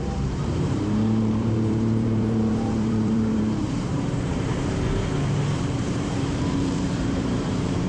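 Jet ski engine running at speed, its pitch stepping up and down as the throttle changes, over the steady rush of spray and water from the hull.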